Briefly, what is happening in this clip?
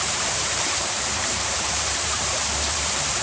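Shallow stream running fast over rocks, a steady, unbroken rush of water.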